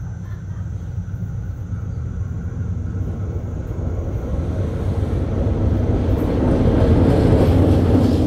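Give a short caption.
A diesel-hauled passenger train arriving along the platform.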